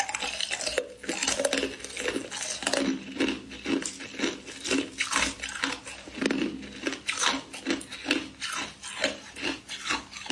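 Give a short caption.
Hard ice cracking and crunching in quick, irregular crisp snaps as chunks are broken off a frozen block by hand and chewed.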